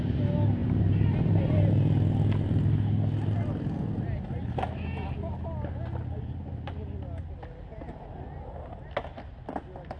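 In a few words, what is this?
skateboard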